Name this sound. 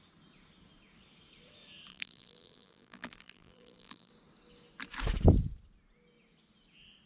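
woodpecker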